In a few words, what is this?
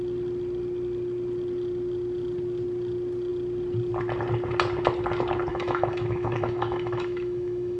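hookah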